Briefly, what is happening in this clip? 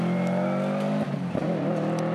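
Subaru Impreza rally car's flat-four engine running hard as the car comes through a bend and drives away.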